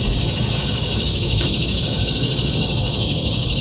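Steady, high-pitched chorus of insects, with one faint click about one and a half seconds in.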